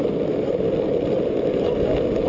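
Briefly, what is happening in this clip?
Skateboard wheels rolling over asphalt, a steady rumble heard close up from the board.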